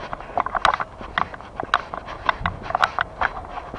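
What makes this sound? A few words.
footsteps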